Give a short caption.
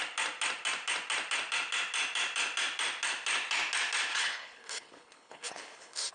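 Metal-on-metal hammer tapping on the tractor clutch's shift collar to seat it on its tight-fitting shaft.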